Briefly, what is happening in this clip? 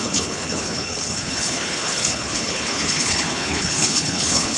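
A steady low rumble, with a faint, steady high-pitched whine and light ticks over it.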